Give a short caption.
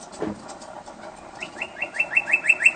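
Male northern cardinal singing one phrase.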